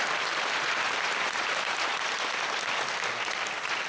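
Large congregation applauding, a dense patter of many hands clapping that slowly fades.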